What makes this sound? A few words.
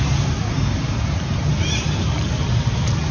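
animal squeaks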